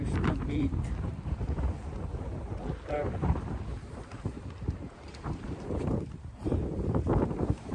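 Wind buffeting the microphone, an uneven low rumble that gusts up and down the whole time.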